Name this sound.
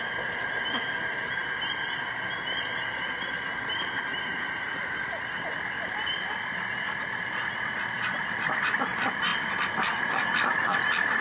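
frogs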